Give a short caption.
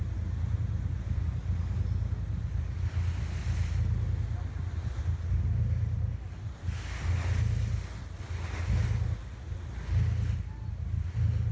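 Wind buffeting the microphone aboard a boat on open water: a loud, uneven low rumble.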